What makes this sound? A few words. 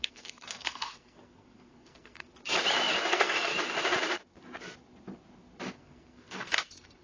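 drill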